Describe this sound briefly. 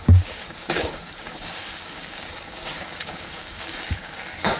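Sweet and sour sauce sizzling in a wok as it simmers, with a metal spoon clinking and scraping against the wok while the fish and vegetables are stirred and basted.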